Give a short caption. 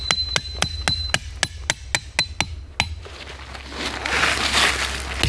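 A metal-headed peg hammer driving a tent stake into forest soil.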